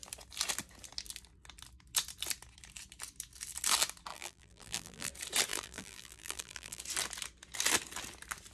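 Hockey card pack wrapping crinkling and tearing as it is opened by hand, in a run of sharp rustling bursts, the loudest about four and eight seconds in.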